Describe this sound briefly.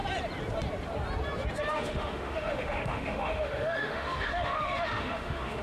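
Several faint voices of players and sideline spectators calling and chattering over one another during a soccer match, with no clear words, over a low background rumble.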